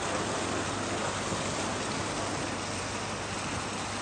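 Steady wind rushing and buffeting on the microphone, with a low rumble.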